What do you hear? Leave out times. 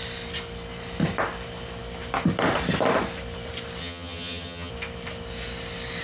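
A steel wrench clinking against a bolt and nut screwed into the wheel's bearing retainer.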